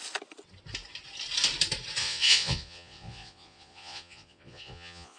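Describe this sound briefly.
Noodles and broth being stirred with a spoon in an Instant Pot's stainless steel inner pot.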